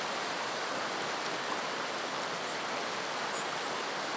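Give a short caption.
Mountain stream rushing over rocks: a steady, unbroken rush of white water.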